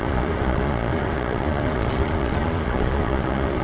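A steady low hum and hiss, like a fan or machine running in the background. A few faint, brief crackles come about two seconds in.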